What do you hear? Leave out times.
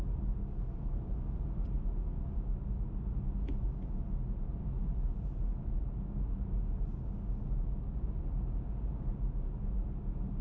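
Car driving at steady speed: a constant low rumble of road and engine noise, with a few faint light knocks.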